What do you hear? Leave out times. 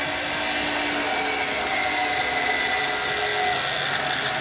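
Abrasive cut-off saw (chop saw) grinding through a steel channel: a loud, harsh grinding with a motor whine that sags and recovers as the disc is fed into the cut.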